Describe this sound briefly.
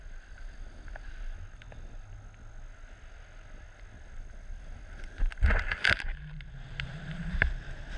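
Wind rumbling on the microphone of a pole-held camera while snowboarding downhill, with the snowboard scraping over snow and occasional knocks.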